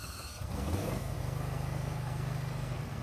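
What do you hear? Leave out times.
Husqvarna R 214TC ride-on mower's air-cooled Briggs & Stratton Intek V-twin engine being started.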